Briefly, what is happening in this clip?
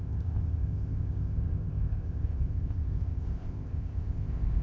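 Steady low rumble of a car driving on an asphalt road, heard from inside the cabin: engine and tyre noise.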